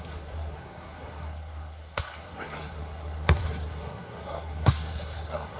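A volleyball being hit back and forth in a rally: four sharp smacks, one to two seconds apart, the last two the loudest.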